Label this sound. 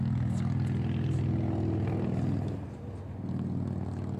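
engine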